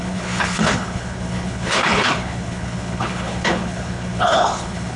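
Oven door and metal oven rack clanking as a ceramic baking dish is pulled out of the oven: a few separate knocks, then a short clatter, then smaller scrapes and bumps.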